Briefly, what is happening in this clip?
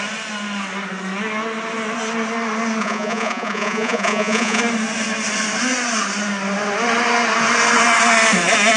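A 125 cc two-stroke gearbox racing kart engine, revving up and down through the corners as it laps, its pitch rising and falling with each change of throttle and gear.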